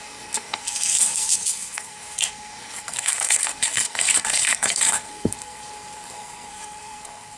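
Crinkling of a foil powder packet being emptied into a small plastic cup, then a plastic spoon stirring and scraping the cheese powder and water mix in quick clicky scrapes. A single dull thump comes about five and a half seconds in, over a faint steady hum.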